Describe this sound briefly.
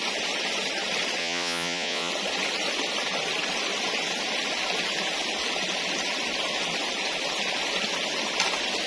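River water flowing over a shallow, rocky bed: a steady, even rushing noise with no break.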